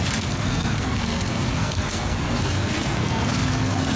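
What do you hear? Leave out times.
Feet wading and splashing through muddy floodwater on a street, under a steady wash of motor vehicle engines.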